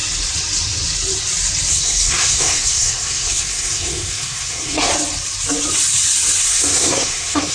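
Wet chicken gizzard pieces sizzling in hot oil in a kadai with onion and tomato: a steady hiss that swells for about a second some six seconds in. A couple of single metal clinks come earlier, and near the end a ladle clinks and scrapes against the pan as the pieces are stirred.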